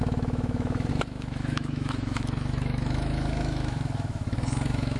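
Four-wheeler (ATV) engine running steadily, close and loud, towing a sled over grass. A few sharp clicks come between about one and two and a half seconds in.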